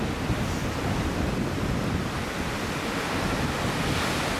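Lake Michigan surf breaking on the shore in a steady rush, with wind buffeting the microphone.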